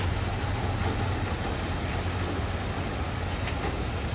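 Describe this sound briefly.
Heavy-haul truck's diesel engine running low and steady as the tractor-trailer creeps along hauling a subway car, under a steady hiss of rain on wet pavement.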